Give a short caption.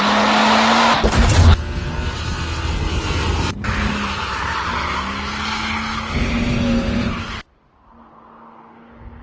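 Car engine revving hard while the tyres squeal and skid in a drift, the engine pitch rising and falling.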